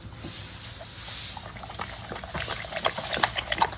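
Dog lapping water from a splash-proof bowl with a floating disc. Quiet at first, then from about halfway through a quickening run of soft, wet laps.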